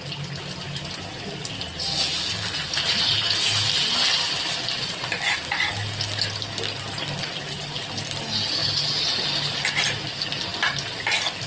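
Flour-coated mackerel tuna (tongkol) frying in hot oil in a wok: a steady sizzle with scattered crackling pops, swelling louder about one and a half seconds in and again near the end.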